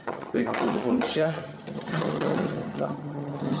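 A series of sharp plastic clicks and knocks from hands working the switches and controls of an electric scooter as it is switched on, mixed with some speech.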